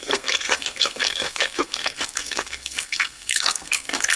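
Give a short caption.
Close-miked chewing of raw yellowtail sashimi: a dense, continuous run of short mouth clicks.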